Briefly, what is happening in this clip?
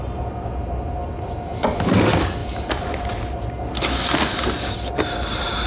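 Desk-side handling sounds.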